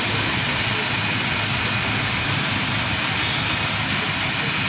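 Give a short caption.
A bus's diesel engine idling steadily.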